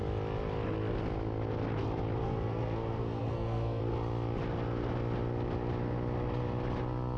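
Lexmoto Viper 125's single-cylinder engine running at a steady cruising speed as the motorcycle is ridden, heard from the rider's position over a steady rush of wind and road noise.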